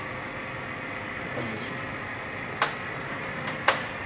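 Air assist pump of an xTool D1 Pro laser engraver running with a steady hum. Two sharp clicks come near the end.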